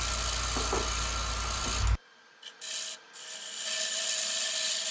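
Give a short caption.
A gouge shearing wood from the inside of a spinning maple bowl on a lathe: a steady hiss as shavings fly off.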